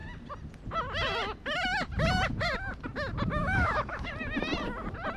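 A flock of gulls calling over one another: many short, wavering cries in quick succession, starting about a second in.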